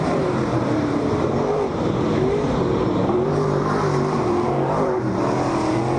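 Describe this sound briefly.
A field of dirt modified race cars running on a dirt oval. Several V8 engines overlap, their pitches rising and falling without a break as the cars lap and pass close by.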